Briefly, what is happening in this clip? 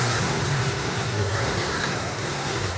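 Chopped onions, tomatoes and green chillies sautéing in oil in a karahi: a soft, steady sizzling hiss as they fry.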